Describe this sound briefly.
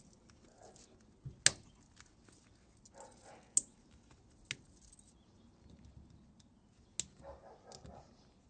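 Blunt side cutters snipping through the copper windings of a ceiling fan motor's stator.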